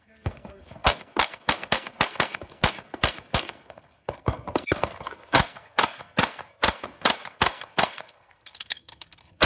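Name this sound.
pistol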